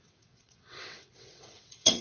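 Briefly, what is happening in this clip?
Clinks and clatters of small hard chandelier parts (the removed old socket hardware and candle cup) being handled and set down on the workbench.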